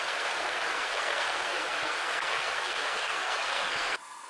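River water flowing, a steady rushing hiss that cuts off suddenly near the end.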